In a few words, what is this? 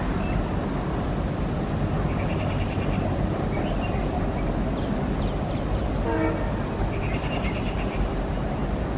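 train horn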